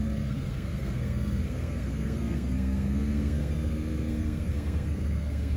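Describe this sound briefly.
Heavy diesel truck engines pulling loaded trucks through a steep hairpin bend.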